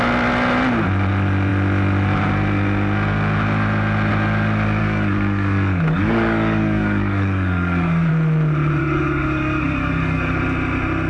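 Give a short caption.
KTM 1190 Adventure S's V-twin engine pulling the bike up a twisting mountain road. Its pitch climbs steadily under throttle and drops sharply several times as the rider shifts or rolls off for bends.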